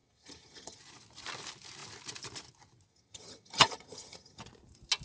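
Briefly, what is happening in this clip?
Bangles jingling on a wrist and crumbly fertilizer mix rustling as a hand scoops it from a steel bowl, with a few sharp clinks.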